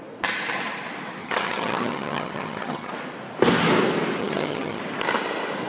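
Hockey stick and puck impacts during a shooting drill: about five sharp cracks of pucks being shot and striking the goalie's pads or the boards. The loudest comes about three and a half seconds in, and each echoes through the ice arena.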